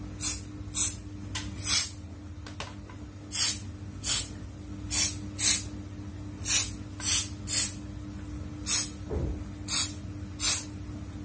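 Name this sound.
aerosol spray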